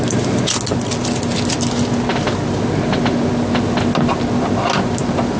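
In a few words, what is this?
acrylic parts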